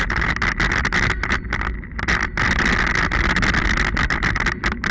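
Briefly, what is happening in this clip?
Scott Genius 40 full-suspension mountain bike riding fast over a bumpy, muddy dirt trail, heard from a camera mounted on the bike.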